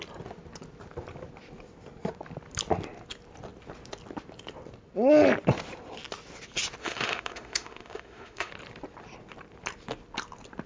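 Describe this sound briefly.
Close-up crunching and chewing of crispy fried chicken: many short, sharp crunches and bites.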